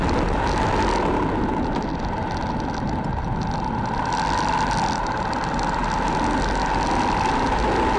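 Armstrong MT500 military motorcycle's single-cylinder Rotax engine running steadily on the move, mixed with a dense hiss of wind and road noise. The hiss thins for a few seconds about one and a half seconds in, then comes back.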